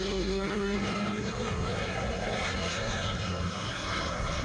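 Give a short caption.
Electric ducted fan of an E-flite F-16 Thunderbird 70 mm RC jet, whining as the model flies around the field.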